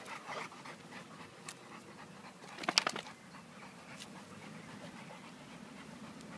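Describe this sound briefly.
An American Staffordshire Terrier and a Great Dane puppy panting as they play-wrestle.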